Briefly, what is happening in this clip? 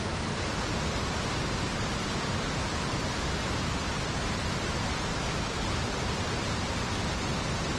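Waterfall heard close up: a loud, steady rush of falling water.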